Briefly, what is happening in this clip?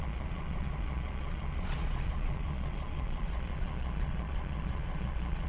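A car engine idling steadily, heard from inside the vehicle.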